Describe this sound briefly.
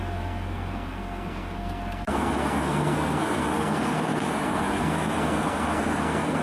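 Class 175 diesel multiple unit running through the station, its diesel engines giving a steady low hum.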